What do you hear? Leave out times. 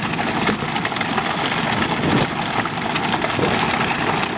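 Pole-and-line fishing boat's engine running steadily under a loud, even rush of noise.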